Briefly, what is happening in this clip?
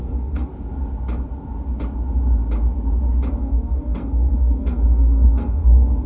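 Chinese diesel night heater running during warm-up.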